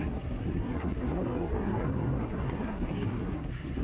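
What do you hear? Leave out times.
Rough, steady rumbling of a bicycle ride along a bumpy dirt track.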